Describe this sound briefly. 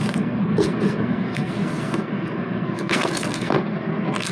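Plastic wrapping and bags crinkling in short, scattered rustles and clicks as packaged squishies are handled and shifted about, over a steady low hum.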